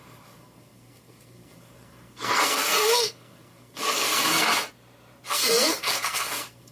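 A person's loud breathy vocal bursts, three in a row about a second and a half apart, each lasting about a second, with a short faint one near the end.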